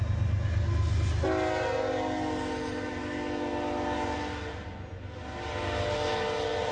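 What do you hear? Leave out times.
Freight train's diesel locomotives approaching and passing, sounding a multi-chime air horn in long blasts with one short blast, the long-long-short-long pattern used for a road crossing.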